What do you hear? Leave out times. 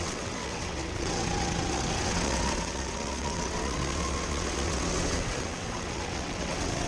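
Go-kart's small petrol engine heard on board at racing speed. Its pitch climbs and falls again and again through the lap.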